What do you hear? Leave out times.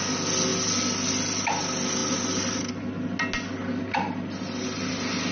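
Spindle sander running with a steady motor hum while a small wooden piece is pressed against the sanding drum, giving a high sanding hiss.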